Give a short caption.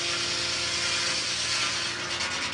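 Large circular sawmill blade cutting through a log, driven by a 1936 Buick straight-eight engine that runs steadily underneath.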